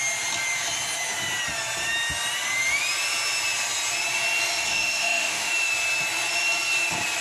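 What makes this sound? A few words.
hand mixer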